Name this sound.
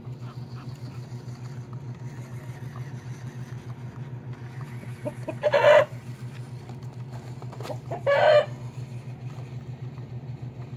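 chicken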